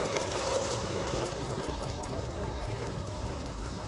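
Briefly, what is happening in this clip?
G-scale LGB garden-railway trains running along outdoor track, with a steady high-pitched squeal and light rattling.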